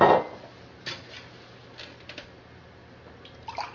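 A short, dull thump of handling on the countertop, then a few faint light clicks. Near the end, water starts pouring from a glass pitcher into a drinking glass.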